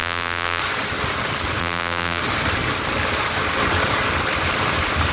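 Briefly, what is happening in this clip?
Ultralight trike in flight: wind rushing over the microphone, with the trike's engine running steadily underneath.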